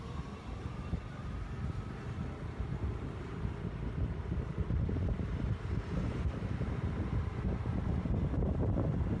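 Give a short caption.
Motorcycle running along a street, its engine under a rough rush of wind buffeting the microphone.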